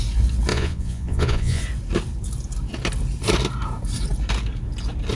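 A person biting into and chewing a sauced chicken wing, close up: irregular small crunches and clicks of meat, skin and gristle between the teeth.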